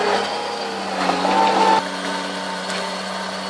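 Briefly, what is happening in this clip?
Small crawler bulldozer's diesel engine running steadily, with its steel tracks rattling as it pushes soil.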